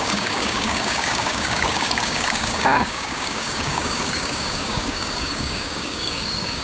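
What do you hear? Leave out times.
Steady rushing of running water, like a stream.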